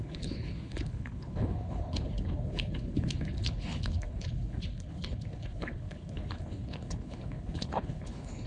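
A long-haired chihuahua licking and chewing food off a metal spoon: faint, irregular little clicks and smacks of his mouth.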